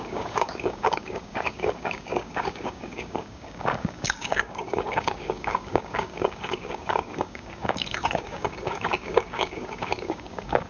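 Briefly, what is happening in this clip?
Close-miked chewing and biting of pressed boiled pork slices (pyeonyuk): a steady run of many small mouth clicks.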